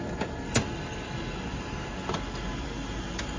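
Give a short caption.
HP colour laser multifunction printer running as it prints a supplies status report page.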